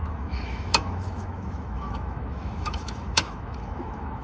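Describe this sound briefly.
Spanner clicking against a brake line fitting as it is turned on a rear brake caliper: a few sharp metallic clicks spaced irregularly.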